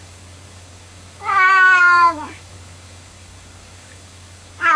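Black domestic cat meowing twice, long drawn-out mournful cries about a second each, the pitch rising slightly and then dropping at the end; the second cry begins near the end. The calls of a cat left home alone.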